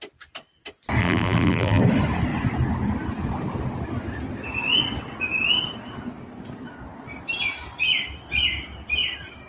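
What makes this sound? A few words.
bird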